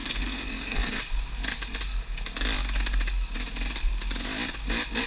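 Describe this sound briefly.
Off-road motorcycle engine revving up and down as it is ridden over a rough forest trail, with the pitch rising and falling. The sound is heard from a helmet camera, with heavy wind rumble and the clatter of the bike over the ground.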